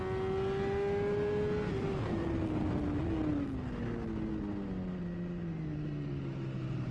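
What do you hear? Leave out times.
Onboard sound of a 2016 BMW S1000RR's inline-four engine at racing speed.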